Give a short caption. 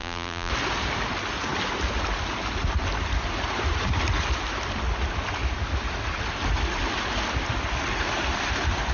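Small sea waves washing in over a rocky reef shelf and shallows.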